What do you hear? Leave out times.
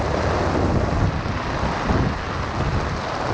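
Heavy rain pouring steadily onto a golf umbrella and the wet street, with thunder rumbling.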